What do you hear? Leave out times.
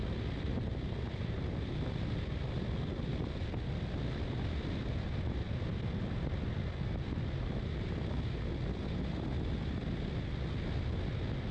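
Steady wind rush over a motorcycle-mounted camera at highway speed, mixed with the bike's engine and tyre noise.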